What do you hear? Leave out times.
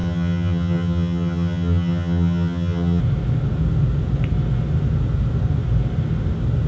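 Steady low room hum.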